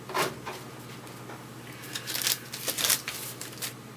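Stacks of baseball trading cards being handled and slid about on a tabletop: short scattered rustles and scrapes of card stock, in three groups.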